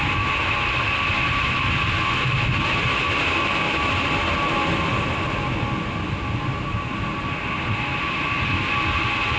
Portbou, Girona, España - Olas por un tubo
Olas del mar y viento grabado por un micro de contacto.